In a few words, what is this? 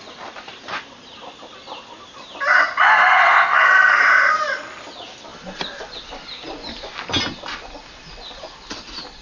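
rooster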